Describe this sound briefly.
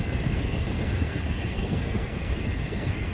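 Florida East Coast Railway freight train rolling steadily past, with a continuous low rumble of its cars and wheels on the rails and a faint high squeal from the wheels.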